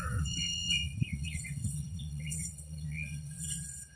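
Sulcata tortoises biting and chewing fresh-cut grass, heard as short crisp bursts, while small birds chirp in short calls and a steady low hum runs underneath. Right at the start a call slides down in pitch.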